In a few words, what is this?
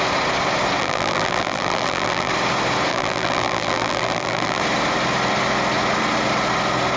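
truck engine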